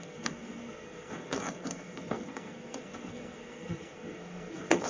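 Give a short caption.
Small metal wrench clicking and scraping against a fastener on a small plastic part: a handful of sharp clicks.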